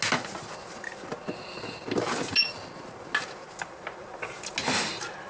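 A few sharp clicks and knocks from handling a soldering station's power plug, cables and iron holder on a tabletop. The loudest is a single sharp click about two and a half seconds in, with a brief high ring.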